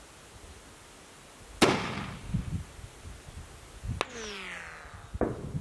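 Mosin-Nagant rifle shots fired from about three-quarters of a mile away, heard down range near the target: a sharp crack about two seconds in, the loudest, then another crack followed by a falling whine about a second long, then a third crack.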